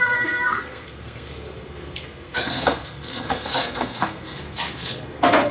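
Stainless steel pans and pan-gripper tongs clinking and knocking against each other and the gas stove's grate as a saucepan is lifted off and a frying pan set down: a run of sharp metallic clanks starting about two and a half seconds in. A brief steady pitched tone sounds in the first second.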